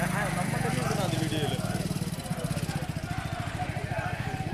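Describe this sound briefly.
A crowd of protesters' voices chanting and shouting, over a motorcycle engine running steadily close by.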